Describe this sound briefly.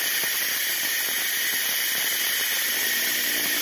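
Loud, steady hiss of compressed air rushing through a venturi-type vacuum refill tool as it pulls a vacuum on a car's cooling system before the coolant refill.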